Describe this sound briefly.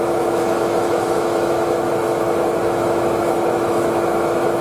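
Diesel engine of a passing sand-dredging gut ship, a steady drone with a constant low hum running evenly throughout.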